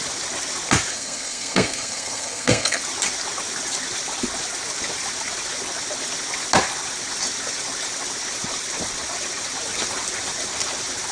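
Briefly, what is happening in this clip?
Shallow stream trickling over rocks. After a cut, a machete chops into jungle undergrowth.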